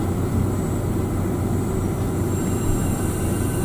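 Gas hissing steadily from the nozzle of an unlit propane lampworking burner fed from a cassette gas canister: the sign that gas is flowing through the hose and the burner is ready to light.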